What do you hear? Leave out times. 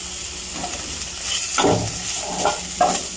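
Wooden spatula stirring a jackfruit and grated coconut filling in a nonstick pan.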